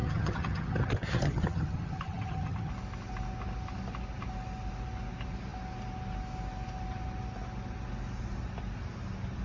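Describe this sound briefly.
The 2005 GMC Yukon's 6.0-litre V8 idling steadily, heard from inside the cab.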